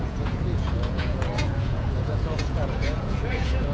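Busy street ambience: several people talking in the background over a steady low rumble of traffic, with a few sharp clicks and taps.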